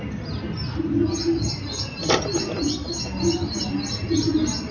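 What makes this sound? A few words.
bird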